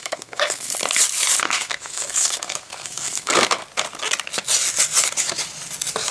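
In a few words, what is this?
blister pack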